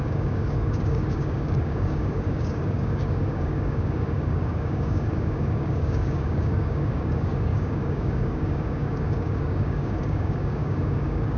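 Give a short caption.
Airliner cabin noise: the engines and airflow make a steady, unbroken drone with a low hum under it.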